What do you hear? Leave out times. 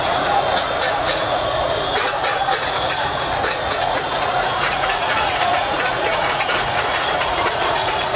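A large street crowd shouting and singing together in a steady, unbroken din, with many sharp clicks and clinks throughout.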